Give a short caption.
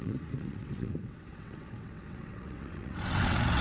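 Tractor diesel engines running hard through wet mud, chiefly a Swaraj 744 FE's three-cylinder diesel working a rear rotavator.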